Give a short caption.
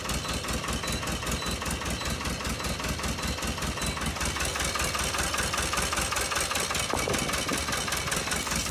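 Engine of an Epoke salt and sand spreader running steadily at idle.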